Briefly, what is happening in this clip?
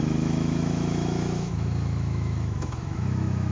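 Honda Transalp XL650V's V-twin engine riding hard through bends. It rises in pitch as it accelerates, and several times it breaks off briefly and falls away as the throttle is closed.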